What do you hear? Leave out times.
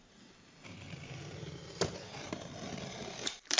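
Plastic packing tape being torn off a large cardboard box: a long rasping peel.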